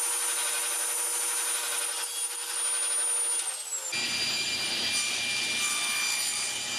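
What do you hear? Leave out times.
A few knocks of wooden parts being handled.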